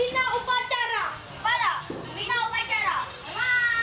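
Children's voices calling and shouting, a string of high-pitched calls, several sliding down in pitch.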